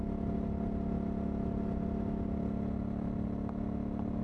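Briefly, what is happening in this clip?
Honda Africa Twin 1100's parallel-twin engine running steadily at motorway cruising speed on its stock exhaust, with a low rush of wind underneath.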